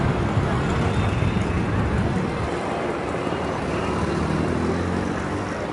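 Steady street traffic rumble, with the engine note of a passing vehicle rising out of it about three and a half to four and a half seconds in.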